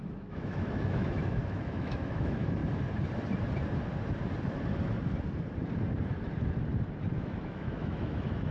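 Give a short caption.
Toyota LandCruiser 79 Series towing a caravan along a dusty dirt track: engine running and tyres on sand and gravel, with wind noise.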